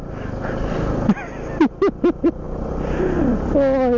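Motorcycle riding on a road: a steady low engine rumble under rushing wind and road noise, with a few short vocal sounds from the rider in the middle.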